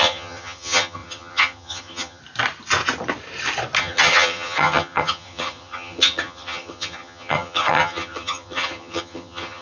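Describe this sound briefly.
Wooden spoons and chopsticks tapping and scraping against ceramic bowls as two people eat fried rice.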